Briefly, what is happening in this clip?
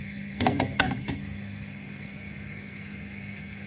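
Grated-potato and egg fritter frying on low heat in butter and oil in an open frying pan, with a steady sizzle.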